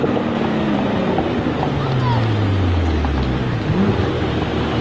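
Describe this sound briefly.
Nissan GT-R's twin-turbo V6 through an Armytrix exhaust, revved up and down again and again.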